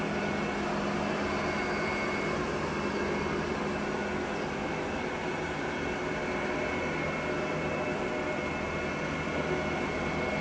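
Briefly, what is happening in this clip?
Robot vacuum cleaner running.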